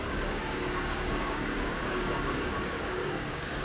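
Steady background noise of a covered shopping arcade, an even hiss and hum with no distinct events.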